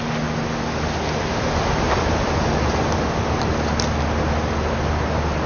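Steady rushing noise of surf on a cobble beach, with a low steady hum underneath and a few faint clicks.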